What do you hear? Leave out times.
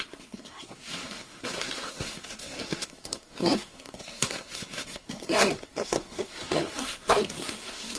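Zipper on a fabric camera backpack being pulled in several short, uneven runs around the bag, mixed with rustling and handling of the bag's nylon shell as it is closed up.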